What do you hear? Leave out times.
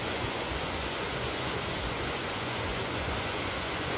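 Cupid Falls, a little waterfall spilling over rock ledges, rushing steadily as white water.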